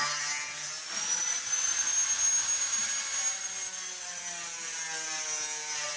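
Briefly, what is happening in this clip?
Electric angle grinder running continuously against fibreglass hull ribs, a high whine that sags in pitch several times as the disc is pressed into the work and rises again as it is eased off.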